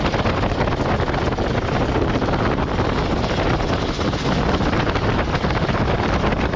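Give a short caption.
Raj Hamsa X-Air Hanuman ultralight's engine and propeller running steadily as the aircraft taxis on the runway, heard from inside the open cockpit with wind rushing over the microphone.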